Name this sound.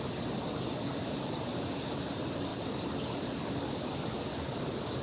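ambient noise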